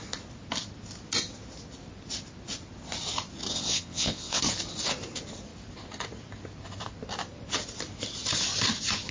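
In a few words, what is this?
paper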